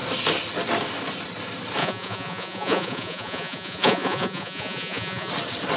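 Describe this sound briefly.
Handheld shower spraying water onto long curly hair and running off it as she rinses out the conditioner, with irregular splashes and spatters as her hands work through the hair.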